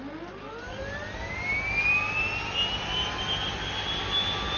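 Aircraft turboprop engine starting: a turbine whine climbs steeply in pitch over the first two to three seconds and then levels off into a steady high whine, with a low rumble coming in about a second in as the engine lights up and spools to idle.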